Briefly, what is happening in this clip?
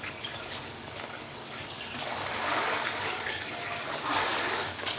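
Water running from a garden hose into a plastic basin and splashing, swelling louder a few times.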